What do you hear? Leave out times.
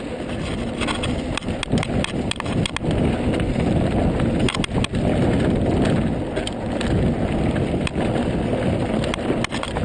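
Ibis Mojo full-suspension mountain bike riding down a dry dirt trail: a steady rumble of tyres on loose dirt and gravel, with wind on the microphone and frequent sharp clicks and rattles.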